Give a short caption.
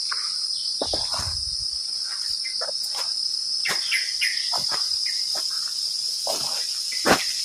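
A steady high-pitched insect chorus.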